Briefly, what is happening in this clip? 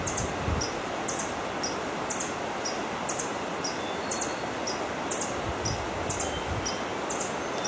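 Forest ambience.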